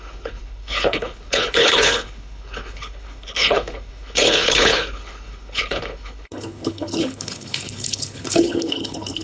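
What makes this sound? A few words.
metal bowl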